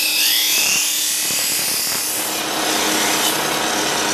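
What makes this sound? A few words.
sanding wheel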